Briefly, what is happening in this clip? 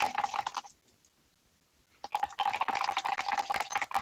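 Rapid clicking and tapping of a wooden popsicle stick stirring acrylic paint with pouring medium in a cup.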